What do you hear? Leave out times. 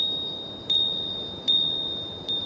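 Japanese wind bell (fūrin) ringing in the breeze: bright strikes of a single high pitch, each ringing out, coming in flurries.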